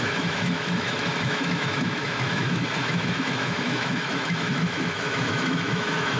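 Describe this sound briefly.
1986 Spirit 20 hp outboard, a rebadged Suzuki two-stroke, running steadily with a held whine over the engine note.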